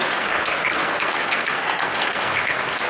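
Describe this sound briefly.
Audience applause.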